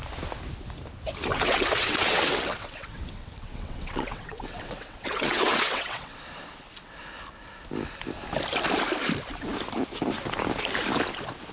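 A musky thrashing in a landing net at the side of a raft, splashing the water in three main bouts, over a low wind rumble.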